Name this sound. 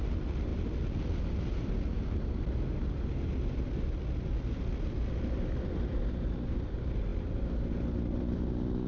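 motorcycle exhaust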